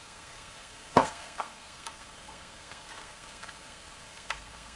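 A sharp tap about a second in, then a few faint clicks and ticks: a plastic glue bottle set down on a tabletop and small laser-cut wooden model parts being handled and pressed together.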